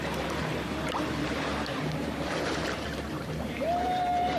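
Shallow seawater sloshing and lapping around a person's legs as they stand in it, with one sharp click about a second in and a brief held steady tone near the end.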